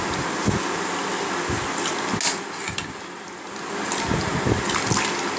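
Water sloshing and pouring in a steel pot as rice and moong dal are washed, with a few sharp clinks of steel.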